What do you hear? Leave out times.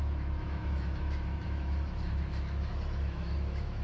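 Engine of a Diggerland ride machine running steadily close by, a heavy low rumble with a steady hum above it.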